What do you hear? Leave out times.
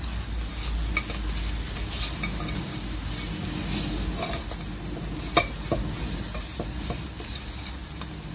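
Utensils clinking now and then against cookware while food is stirred or handled, over a steady low rumble.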